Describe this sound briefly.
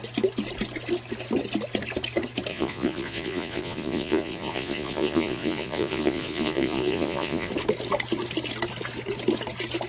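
Birch sap dripping from a tap into a hanging plastic jug, a fast, steady patter of drops; the tree is running heavily.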